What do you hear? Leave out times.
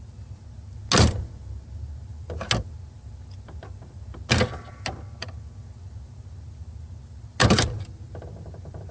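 Automatic transmission gear selector of a 2002 Mercury Sable being shifted between positions.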